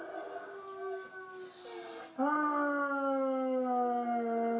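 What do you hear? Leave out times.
Basset hound howling: long drawn-out howls that each slide slowly down in pitch.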